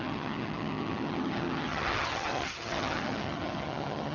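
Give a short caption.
Two jet-powered drag racing cars run side by side down the strip in a continuous loud roar. The roar is loudest.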